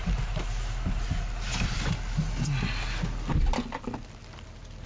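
A pickup truck door standing open as a person climbs in onto the seat with rustling, then the door shutting with a heavy thud about three and a half seconds in, over a low steady hum.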